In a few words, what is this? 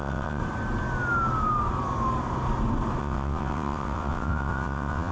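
siren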